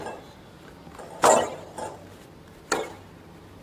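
A plastic food storage container with a snap-on lid knocking as it is handled and set on a kitchen shelf: a few dull knocks, the loudest about one and a half seconds in.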